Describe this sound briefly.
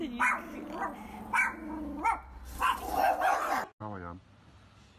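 Small dogs barking.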